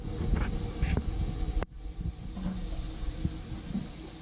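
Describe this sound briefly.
Amana 97% condensing gas furnace running with a steady hiss and low rumble, while wires and meter leads are handled inside the open cabinet, giving scattered small clicks and rattles.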